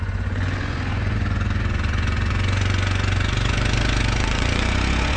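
Yamaha quad bike engine revved up from idle about half a second in and held at high revs under heavy load, straining to tow a loaded trailer up a muddy slope while the wheels spin. It drops back to idle right at the end.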